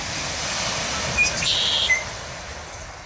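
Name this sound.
wind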